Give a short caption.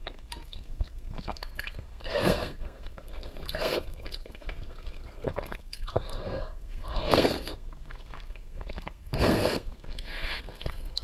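Close-miked chewing and biting of noodles in black bean sauce: steady wet mouth clicks and smacks.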